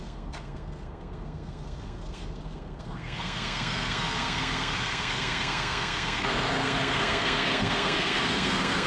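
A vacuum cleaner switched on about two and a half seconds in: its rushing motor-and-air noise builds up and then runs steadily, getting louder again a little past two-thirds of the way. Underneath is a low steady rumble.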